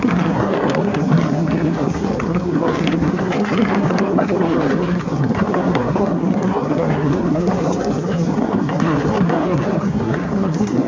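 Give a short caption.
Wind buffeting a Nikon camera's built-in microphone that has no foam windscreen: a loud, steady, low rushing noise with no letup.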